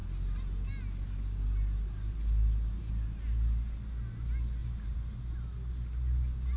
Jiande Park, Bade Dist. - New town park
New town park, Traffic sound, Child, birds sound